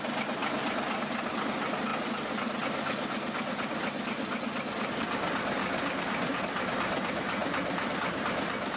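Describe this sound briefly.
Railway station ambience beside a standing narrow-gauge train: an engine running steadily under people's voices.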